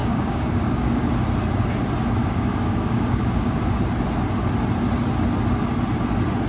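Steady drone of a commercial kitchen exhaust hood fan: a low hum under an even rush of air.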